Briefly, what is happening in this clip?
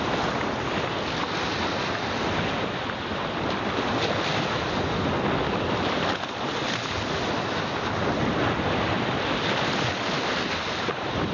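Ocean waves lapping and washing on a sandy shore.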